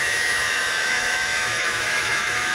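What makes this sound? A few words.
hair clippers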